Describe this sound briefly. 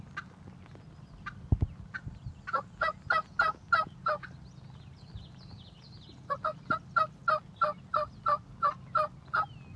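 Hen wild turkey yelping.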